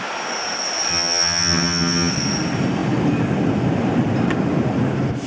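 Vintage railway passenger coaches rolling slowly along a platform, with a steady high wheel squeal for about two seconds and a low rumble from the wheels. Near the end, a loud hiss of steam starts abruptly.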